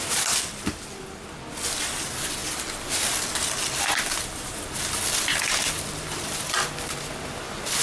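Rustling and scuffling as a cat bats and grabs at a dangling fabric streamer toy, with three sharp taps spread through.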